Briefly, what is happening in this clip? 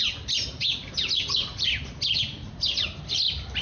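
Chickens clucking in a coop.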